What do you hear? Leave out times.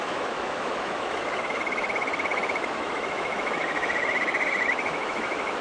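Male kajika frog (Buergeria buergeri) calling in several whistling, bird-like phrases.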